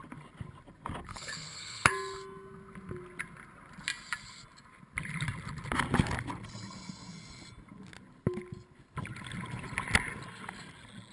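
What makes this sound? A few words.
diver bubbles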